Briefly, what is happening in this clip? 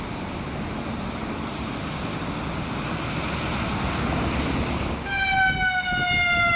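Heavy-duty tow truck's diesel engine idling steadily. After a cut, a fire engine's diesel engine runs loudly.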